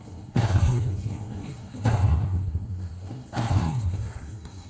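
Three heavy thuds about a second and a half apart, each trailing off in the hall: strikes landing on a hanging heavy bag.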